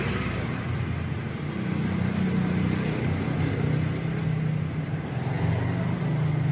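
A motor vehicle's engine running close by: a low drone that rises a little in pitch and grows louder about one and a half seconds in, then holds.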